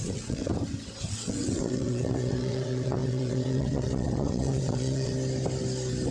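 Speedboat engine running under way, its hum stepping up in pitch about one and a half seconds in as it picks up speed, over a steady rush of wind and water.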